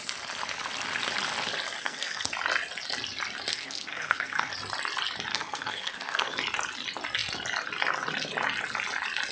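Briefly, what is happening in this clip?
Tapioca-coated chicken wings deep-frying in plenty of hot oil: a steady sizzle full of fine crackling.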